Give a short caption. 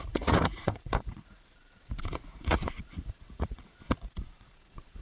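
Camera handling noise: irregular knocks, taps and rubbing as the camera is moved close against a person's clothing, with several sharper clicks among them.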